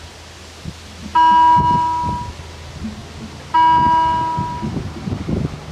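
Level-crossing warning bell striking single dings about every two and a half seconds, each ringing out for about a second, signalling that a train is approaching. A low, irregular rumble sounds between the strikes.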